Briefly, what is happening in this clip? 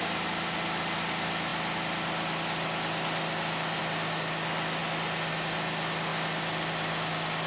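A 2000 Lexus RX 300's 3.0-litre V6 idles steadily through an aftermarket Delta dual exhaust with the factory resonator, heard at the tailpipes. Just after start-up.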